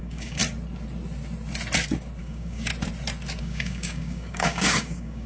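A few sharp clicks or taps, about four in all, two of them close together near the end, over a steady low hum.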